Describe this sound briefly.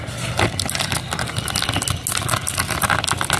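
Black repair tape on a polyethylene kayak hull crinkling and crackling as a hand grips and pulls at it: a run of irregular sharp crackles and clicks.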